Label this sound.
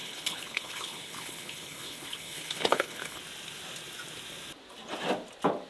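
firewood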